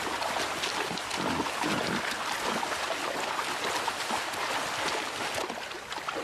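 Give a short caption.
Wild boar splashing through a shallow, rocky river as the herd wades across, over the steady rush of running water.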